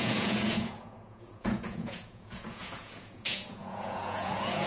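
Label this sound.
drill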